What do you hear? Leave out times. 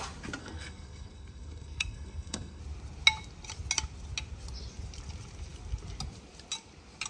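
Metal cooking utensils clinking and knocking against pots and dishes.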